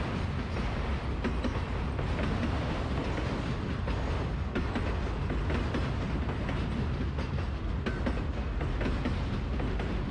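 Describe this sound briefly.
A freight train of loaded autorack cars rolling steadily past, steel wheels clicking over the rail joints over a continuous low rumble.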